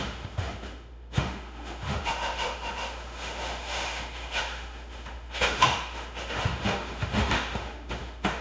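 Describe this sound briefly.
Hand saw cutting shoe molding in a plastic miter box, a run of back-and-forth strokes.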